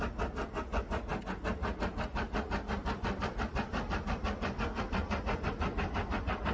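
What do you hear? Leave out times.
Ivatt Class 2MT 2-6-2T tank locomotive No 41241 working a train under steam, its exhaust beats rapid and even, growing louder as it approaches.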